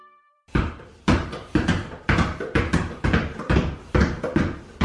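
Two children dribbling rubber balls, a small basketball and a playground ball, on a hard tile floor. Uneven thuds about two to three a second start about a second in as the two balls bounce out of step.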